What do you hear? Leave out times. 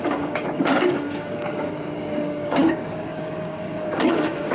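JCB 3DX backhoe loader working, its diesel engine and hydraulics giving a steady humming whine.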